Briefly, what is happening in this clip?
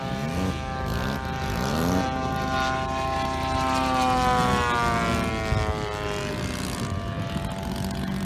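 Engine and propeller of a radio-controlled model warbird running in flight and making repeated passes.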